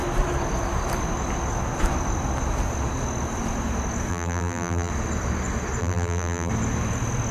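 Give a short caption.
Crickets trilling steadily at a high pitch, over low rustling noise and a few faint knocks.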